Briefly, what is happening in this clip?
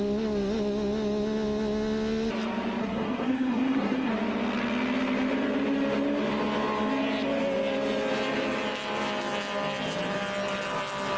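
Yamaha YXZ1000R's three-cylinder engine running hard, heard from inside the cab.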